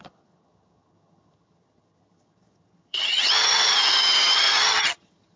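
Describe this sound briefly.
Power drill with a 19/64-inch high-speed steel bit boring a tap hole into a maple trunk.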